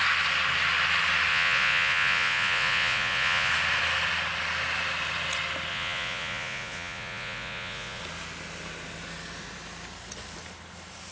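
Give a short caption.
Ursus C-360 tractor pulling two loaded trailers as it passes by, its engine running steadily under load with the rumble of the trailers.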